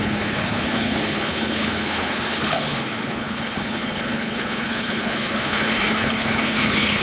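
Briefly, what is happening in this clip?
Bus engine running with road and traffic noise, heard from aboard the moving bus.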